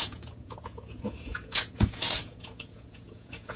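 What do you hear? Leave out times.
A few faint eating noises as a mouthful of ramen noodles is sucked in off chopsticks.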